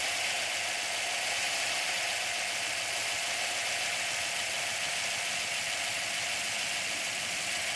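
A 1962 Plymouth's 413 cubic-inch wedge V8 with twin carburettors, idling steadily just after being started. It has the light valve-train ticking of a solid-lifter engine.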